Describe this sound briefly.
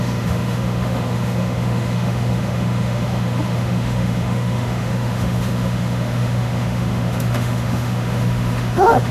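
Steady low electric hum from a running electric fan.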